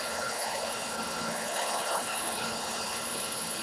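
Dirt Devil Model 103 hand vacuum running, its fan-first motor and revolving brush roll working over an upholstered cushion. A steady whirring hiss with a faint hum, the low end swelling and fading about once a second as the vac is pushed back and forth.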